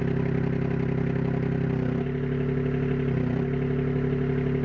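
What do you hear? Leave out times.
Forklift engine running steadily under load as it lifts a heavy boat hull.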